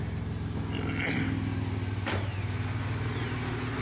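A 1998 Chevy 1500's 4.3-litre Vortec V6 idling steadily just after starting, running on a freshly replaced fuel pressure regulator. A single sharp knock comes about two seconds in.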